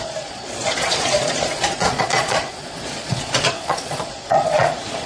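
Water poured from a small container into a blender jug, a light trickle followed by several sharp clinks and knocks of the container against the jug and countertop.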